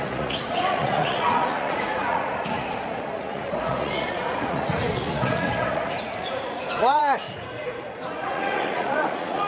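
Basketball game in a gym: steady crowd chatter with a ball bouncing on the hardwood court. A brief rising-and-falling squeal about six and a half seconds in is the loudest sound.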